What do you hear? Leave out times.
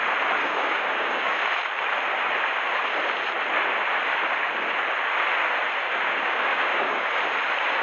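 Sea surf washing and breaking against a rocky shore, a steady rushing hiss.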